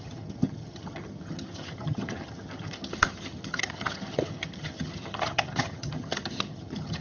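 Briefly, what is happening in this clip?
Paper rustling and shuffling near desk microphones.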